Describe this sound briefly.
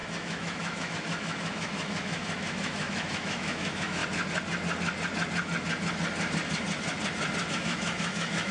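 ALCo-built WDG 3A diesel freight locomotive's 16-cylinder engine chugging steadily as it hauls a freight rake.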